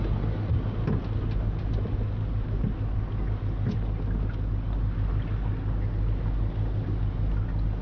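Bay boat's outboard engine idling with a steady low hum, over wind and water noise, with a few light knocks in the first half.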